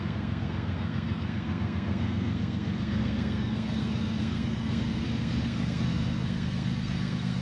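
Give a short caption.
BNSF diesel-electric freight locomotives passing close by, their engines running loud and steady over the rumble of the train.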